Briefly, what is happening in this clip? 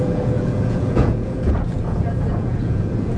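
Passenger train running as it pulls away from a station, heard from inside the carriage: a steady low rumble of wheels on rail.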